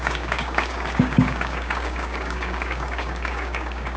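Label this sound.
applause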